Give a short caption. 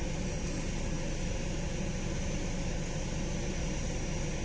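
Boeing 737-800's CFM56 jet engines running steadily after pushback, with a deep rumble and a constant whine.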